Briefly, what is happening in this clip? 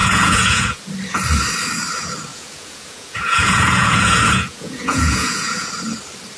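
A man snoring in his sleep.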